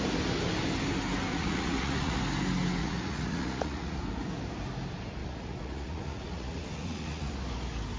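Fire engine's diesel engine running as it drives past, heard over steady city traffic noise, strongest for the first few seconds and easing off after.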